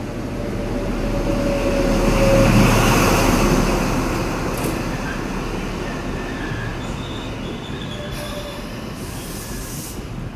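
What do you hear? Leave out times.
An XPT diesel train running into the station.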